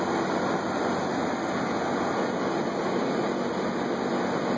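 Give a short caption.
The four Wright R-1820 Cyclone radial engines of a B-17 bomber running steadily in flight, heard from inside the nose compartment.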